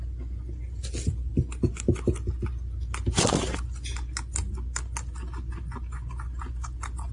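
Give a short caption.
Guinea pig chewing cherry tomato: a quick run of small, wet chewing clicks.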